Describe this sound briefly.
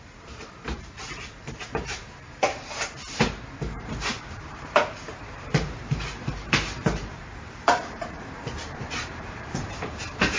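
Wide steel drywall knife slapping and scraping joint compound (sheetrock mud) onto a drywall wall to build a heavy texture.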